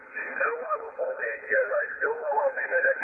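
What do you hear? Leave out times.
A man's voice received on lower sideband, heard through the Yaesu FTdx5000MP transceiver's speaker.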